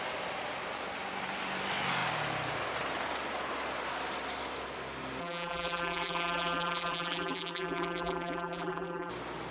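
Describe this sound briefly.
Heavy diesel cargo trucks passing one after another on a highway, engines running, the sound swelling as each goes by. One engine note drops in pitch as it passes.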